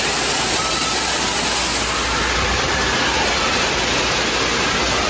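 Indoor water park ambience: a steady rush of splashing water from the pool and its fountain jets.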